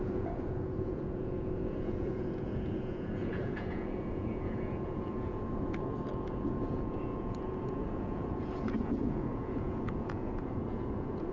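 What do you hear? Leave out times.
Onboard running sound of a Tobu electric commuter train: a steady rumble of wheels on rail under a traction-motor and gear whine, with a few sharp rail clicks.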